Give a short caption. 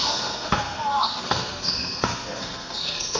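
Basketball game on a hardwood gym floor: a ball bouncing, sneakers squeaking in many short high chirps, and players calling out indistinctly, all echoing in the large gym.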